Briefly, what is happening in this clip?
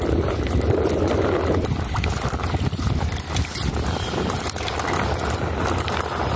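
Boat motor running steadily, with wind buffeting the microphone.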